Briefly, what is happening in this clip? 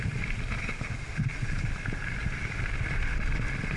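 Mountain bike descending a bumpy dirt trail.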